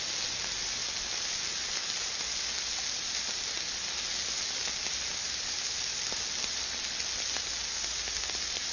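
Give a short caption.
Raw beef steak sizzling in a hot, oiled cast iron pan.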